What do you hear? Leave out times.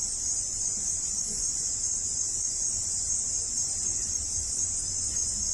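Steady night chorus of crickets, a continuous high-pitched trill.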